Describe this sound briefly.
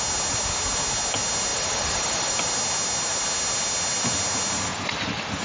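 A golf sand wedge striking the ball on a full approach swing.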